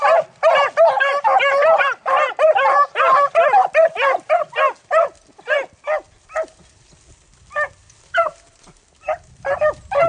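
A pack of beagles baying on a rabbit's trail, many voices overlapping at first, then thinning to scattered single bays with a short lull late on.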